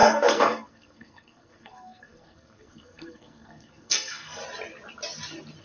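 Metal spoon stirring and scraping thick mutton and potato curry in an aluminium kadai, with a short metallic clatter at the start and repeated scrapes against the pan from about four seconds in.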